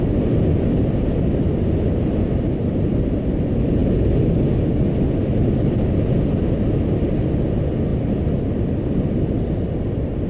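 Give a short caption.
Steady wind rumble buffeting a camera microphone during a BASE jump's descent.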